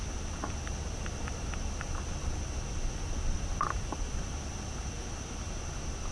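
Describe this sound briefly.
Steady high-pitched trill of night insects such as crickets over a low rumble.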